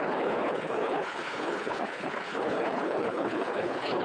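Road traffic passing on a highway, a rushing tyre-and-engine noise that surges and eases every second or so, with wind on the microphone.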